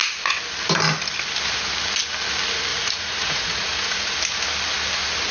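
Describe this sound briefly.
Metal garlic press clicking and clinking against a stainless steel pot as two garlic cloves are squeezed in.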